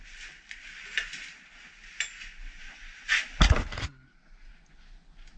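Clinks, rustling and clatter of metal junk being handled and shifted, with a louder cluster of clattering knocks about three and a half seconds in.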